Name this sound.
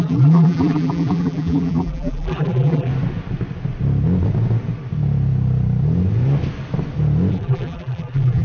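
car engine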